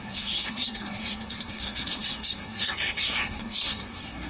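Small caged parakeets chirping: scattered short, high calls, with a quick run of repeated chirps about three seconds in, over a faint steady hum.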